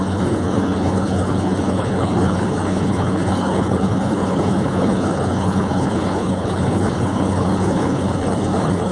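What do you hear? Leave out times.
Steady in-flight drone of a Cessna 208B Grand Caravan's single turboprop engine and propeller, heard inside the cabin: an even low hum under a constant rush.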